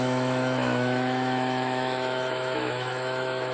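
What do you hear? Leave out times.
Echo PB-9010T backpack leaf blower's two-stroke engine running at a steady speed.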